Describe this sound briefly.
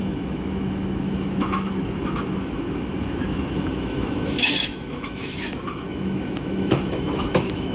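Vande Bharat Express electric multiple unit rolling slowly past at departure.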